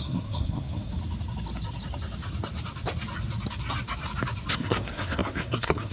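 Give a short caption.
A dog panting, faint, over a low rumble.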